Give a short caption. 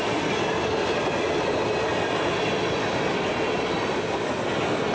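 Empty covered hopper cars of a freight train rolling past at speed: a steady, loud rumble and clatter of steel wheels on the rail joints.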